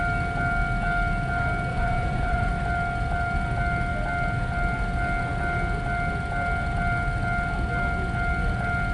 Keelung, Taiwan - Train passes
Traditional market next to the waiting train passes, Binaural recordings